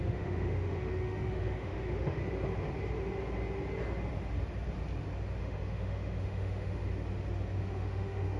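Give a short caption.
A Hitachi chopper-controlled Tokyu 8500 series train running through a subway tunnel, heard from inside the passenger car as a steady loud rumble.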